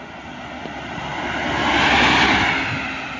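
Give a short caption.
Road traffic passing close by, mainly trucks and motorcycles: each engine swells as it approaches and falls in pitch and level as it goes past. There are several pass-bys.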